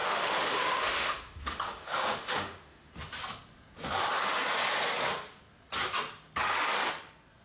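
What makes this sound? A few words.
trowel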